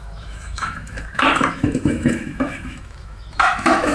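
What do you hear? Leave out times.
Plastic casing of an Arctic Air Ultra mini air cooler being handled and its parts fitted together: a string of irregular clicks and knocks.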